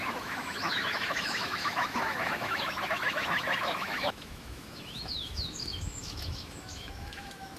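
A flock of domestic geese calling on a pond in a dense chatter, which cuts off abruptly about three and a half seconds in. After that come scattered high chirps of small songbirds.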